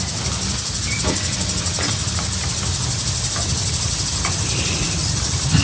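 Insects chirping as a steady, high, finely pulsing drone over a low rumble, with a few faint ticks; a faint steady high tone comes in near the end.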